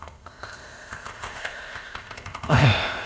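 Scattered keystrokes on a computer keyboard, a few sharp clicks then fainter taps. A short voiced hum comes from the person at the keyboard about two and a half seconds in.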